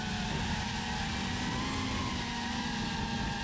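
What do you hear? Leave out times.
Motors and propellers of a 5-inch FPV quadcopter with T-Motor Pacer 1950KV motors on 6S, whining at a fairly steady pitch that wavers slightly with throttle.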